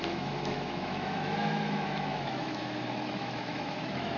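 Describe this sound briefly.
Forklift's Toyota 1DZ-II four-cylinder diesel engine running.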